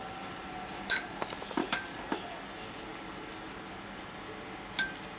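Metal spoon clinking against hard containers while kiwi is scooped out. The loudest clink comes about half a second in, a few more follow close together, and there is one more near the end, over a steady background hum.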